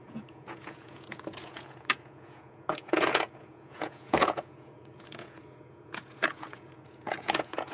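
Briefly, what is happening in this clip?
Plastic containers and art supplies being handled and moved while tidying up: scattered knocks and clicks.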